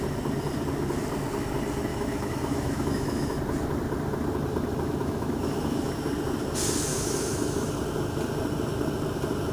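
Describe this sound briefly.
Mercedes-Benz Citaro city bus's rear-mounted diesel engine idling steadily while the bus stands at a stop.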